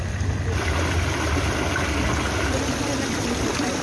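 Fountain water jets splashing into a pool: a steady rushing noise that comes in fully under a second in.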